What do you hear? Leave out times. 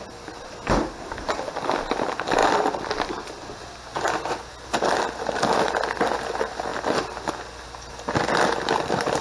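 Plastic bags of frozen vegetables crinkling and rustling as they are handled, with many small irregular clicks and crackles, and frozen mixed vegetables poured from the bag onto a plate.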